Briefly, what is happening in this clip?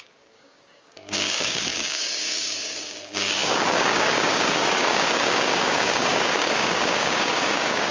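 Electric hammer drill (810 W) spinning a BIC pen jammed into a cassette's reel hub, rewinding the tape at high speed.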